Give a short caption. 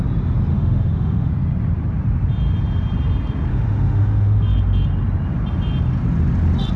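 Heavy road traffic passing close by: cars and motorcycles driving past with a continuous rumble of engines and tyres. Frequent short horn toots from different vehicles sound throughout.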